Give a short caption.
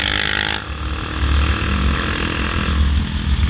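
Motorcycle running at steady cruising speed, with a continuous low rumble of engine and wind buffeting the microphone.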